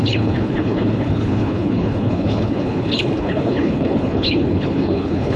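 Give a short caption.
Bird chirps.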